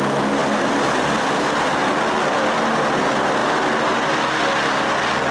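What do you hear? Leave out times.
Turboprop airplane engines running loud and close, with a high turbine whine.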